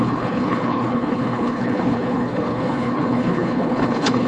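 Steady hum of a car engine idling, heard from inside the cabin, with a short sharp click near the end.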